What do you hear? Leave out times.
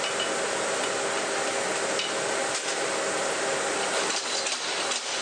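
Repeated hammer blows forging steel carving-tool blanks over a steady machine hum.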